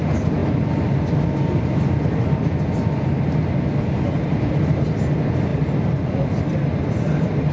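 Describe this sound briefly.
Steady low rumble of a GWR Class 802 train running at speed, heard from inside the passenger coach: wheels on rail and running noise at an even level, with a few faint ticks.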